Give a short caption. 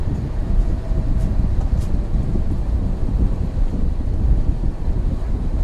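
Steady low rumble of an Airbus A350 heard from inside the passenger cabin: engine and airflow noise.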